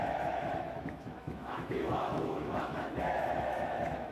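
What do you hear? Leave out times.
A large, loud crowd of football supporters chanting in unison to celebrate a league title.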